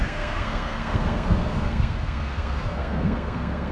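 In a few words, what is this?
vehicle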